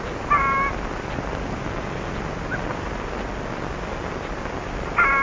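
Two short animal calls about four and a half seconds apart, each a brief cry held at one pitch, over a steady hiss.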